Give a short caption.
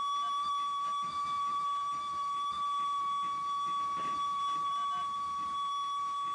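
WP-class 4-6-2 steam locomotive running, heard from the cab as a broad rumble.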